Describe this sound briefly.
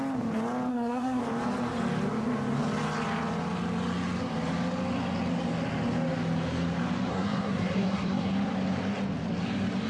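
Several dirt-track speedway sedans racing together, their engines revving up and down as they lap, so that a few engine notes rise and fall and overlap.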